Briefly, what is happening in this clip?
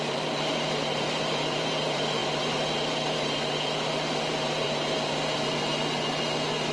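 Loud, steady machine noise of a dehumidifier's fan and compressor: an even rushing sound with a low hum and a few fixed whining tones, unchanging throughout. It covers any guitar playing, and the player himself suspects his dehumidifier kicked in.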